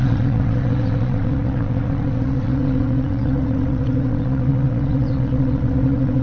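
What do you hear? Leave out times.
BMW X3 M40i's 3.0-litre turbocharged inline-six idling steadily at the exhaust tips after a cold start, with no revving.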